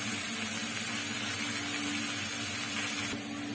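Steady kitchen background noise: an even hiss with a low steady hum under it, the highest part of the hiss dropping away near the end.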